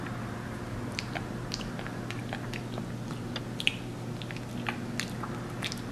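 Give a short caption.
Capuchin monkey chewing a soft, overripe banana close to the microphone: irregular wet clicks and smacks of its mouth, a dozen or so spread unevenly through the stretch.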